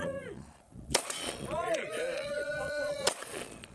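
Two handgun shots about two seconds apart, each a sharp crack, fired on an outdoor range. A high-pitched voice calls out around and between the shots.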